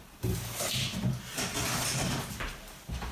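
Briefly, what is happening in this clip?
Large cardboard shipping carton being handled: flaps rustling and the carton scraping and knocking softly as it is lifted.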